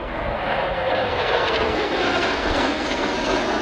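Two display jets flying past in formation, their engines making a steady rushing roar that swells a little and slides slowly down in pitch as they pass.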